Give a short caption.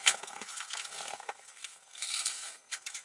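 Hand-cranked ice auger boring through ice. A few light knocks and rustles come first.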